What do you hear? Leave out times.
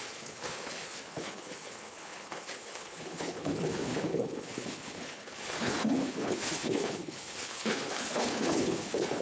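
Apples tumbling out of a sack onto a slatted wooden sorting table, knocking and rolling against the wood and against each other in irregular thuds.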